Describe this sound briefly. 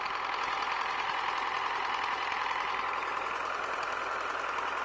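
Fortschritt E 303 hay mower's diesel engine running steadily on a test run after its water pump has been replaced.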